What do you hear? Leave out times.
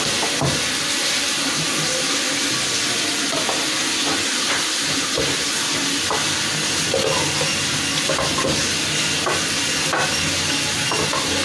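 A slotted spatula scraping and tapping against an aluminium pot and a glass bowl as cooked tinda curry is dished out.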